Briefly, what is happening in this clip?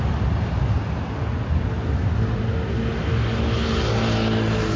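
Road traffic on a city street.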